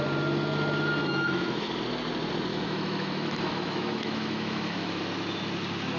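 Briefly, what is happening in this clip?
Alpine-Renault A310's engine running at low revs, the pitch rising and falling as the car manoeuvres slowly, with people talking nearby.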